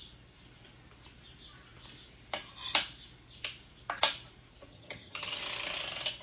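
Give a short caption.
Hand-cranked circular sock machine knitting rounds, its latch needles clattering as the cams pass over them.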